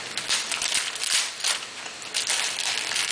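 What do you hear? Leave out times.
Gift wrapping paper crinkling and tearing as a small child's hands unwrap a present, in irregular bursts of rustling.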